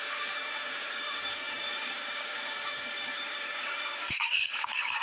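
Steady hiss with faint thin high tones, then a burst of sharp clicks and rustling about four seconds in.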